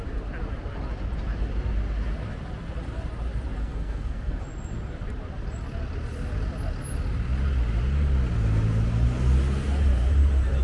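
City street traffic with people talking nearby. A heavy vehicle's engine grows louder about seven seconds in, its pitch rising and falling for a few seconds.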